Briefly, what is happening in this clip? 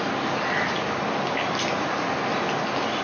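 Eating by hand: fingers working rice on a stainless steel plate and chewing, heard as a few faint, sharp clicks over a steady background hiss.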